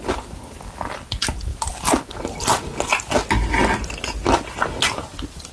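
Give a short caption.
Close-miked chewing and biting: soft glass-noodle japchae and crunchy battered fried peppers, in many small irregular crisp crackles and clicks, with a few dull low thumps.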